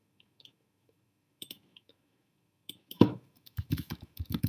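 Computer keyboard and mouse clicking: a few separate clicks in the first two seconds, then a quick run of keystrokes from about three seconds in.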